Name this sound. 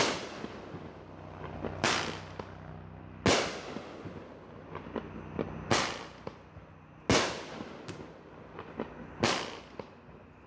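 firework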